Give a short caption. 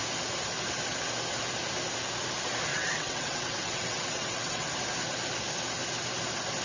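Steady hiss of a compressed-air mist coolant nozzle spraying onto a drill in a CNC mill, with the mill's spindle running underneath at an even level.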